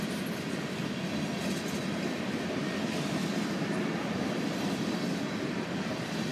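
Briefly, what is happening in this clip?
Empty steel coal hopper cars of a freight train rolling past on the rails with a steady rolling noise.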